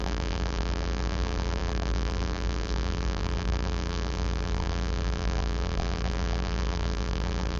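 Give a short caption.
Steady low electrical mains hum with a faint hiss. It stays the same throughout, with nothing else heard.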